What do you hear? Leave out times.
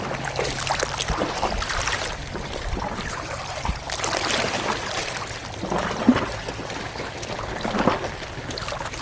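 Water splashing and gurgling.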